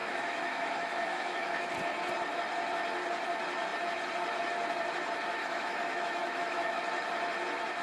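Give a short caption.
Bench metal lathe running steadily under power feed while a boring bar takes a fine finishing cut inside a bore in a spinning metal block, with a steady whine from the lathe's drive over the cutting noise.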